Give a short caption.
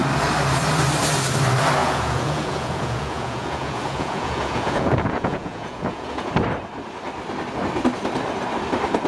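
Express passenger train passing close by at speed.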